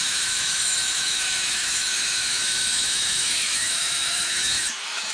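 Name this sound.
power tool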